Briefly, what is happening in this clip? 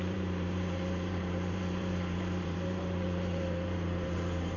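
Komatsu PC210 hydraulic excavator's diesel engine running under steady load with a constant higher whine over it, punctuated by several sharp knocks.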